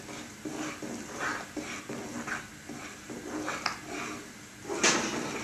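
A metal spoon stirring beaten egg into boiling soup in a metal pan: soft stirring strokes, about two to three a second, then two louder scrapes of the spoon against the pan near the end.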